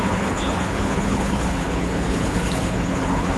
Cianjhen, Kaohsiung - The park at night